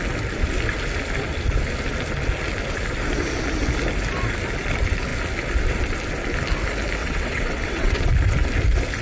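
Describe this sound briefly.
Steady faint rush of running water.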